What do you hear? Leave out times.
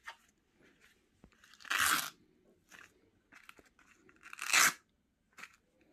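Hook-and-loop (Velcro) straps of an Ecco Offroad sandal being pulled apart.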